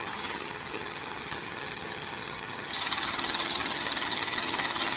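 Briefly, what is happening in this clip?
Massey Ferguson 241 DI tractor's three-cylinder diesel engine running close by under load as it pulls a plank leveller over the sown field.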